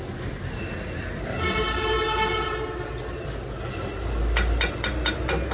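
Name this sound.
chipping hammer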